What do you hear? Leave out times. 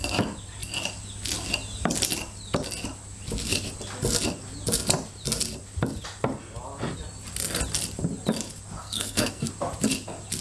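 Chilies being pounded by hand with a mortar and pestle.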